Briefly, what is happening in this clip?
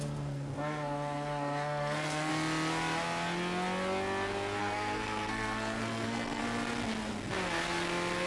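Spec Miata race car's four-cylinder engine heard from inside the cockpit, pulling hard with its pitch climbing steadily.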